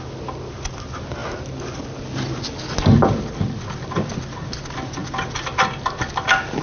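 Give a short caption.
A wrench working on an 8 mm hex-head brake caliper bracket bolt: scattered metallic clicks and small knocks.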